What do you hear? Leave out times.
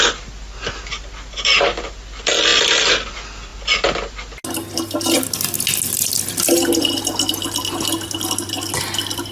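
Metal pet bowls clattering and scraping on a wooden floor in irregular bursts.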